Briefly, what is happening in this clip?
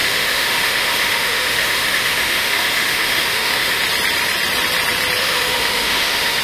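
Band sawmill ripping lengthwise through a large mahogany log: the saw and its drive run steadily under load, with a constant high whine.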